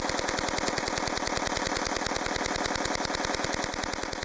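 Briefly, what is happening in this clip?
A 9mm M-11 submachine gun with a Lage Suomi drum upper receiver, fed from a Suomi drum magazine, firing full-auto. First come several short bursts.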